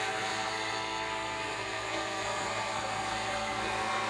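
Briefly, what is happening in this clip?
Remote-controlled helicopter's engine and rotor running steadily in flight, with a steady buzzing pitch.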